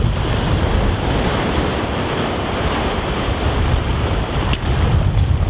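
Surf washing over a rocky shore, with wind buffeting the microphone in a low rumble.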